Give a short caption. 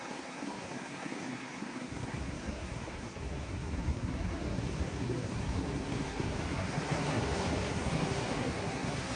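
Surf breaking and washing over rocks, with wind on the microphone.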